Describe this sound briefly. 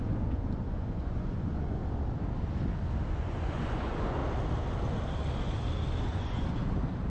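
Steady rush of wind buffeting the microphone of a moving bicycle.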